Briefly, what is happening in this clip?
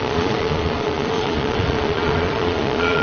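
Steady machinery noise with a constant mid-pitched hum, unchanging throughout.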